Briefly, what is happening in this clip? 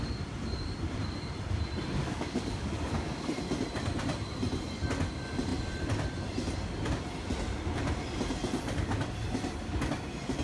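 BNSF double-stack intermodal freight train passing close by at speed: steady rumble with rapid clicking of wheels over rail joints and an occasional faint wheel squeal.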